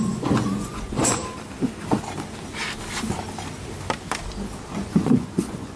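Scattered knocks and rustling of painted scenery panels being carried and set down on the grass, with a few louder short sounds near the end.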